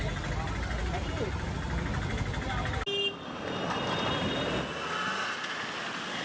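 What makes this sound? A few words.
car horn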